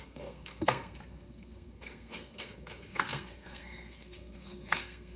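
Four or so light, sharp taps and knocks on a tile floor and cardboard box as a cat plays at a feather toy, with a thin high whine in the middle stretch.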